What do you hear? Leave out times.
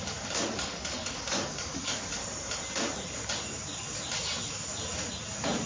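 A hand patting a wet baby monkey's back.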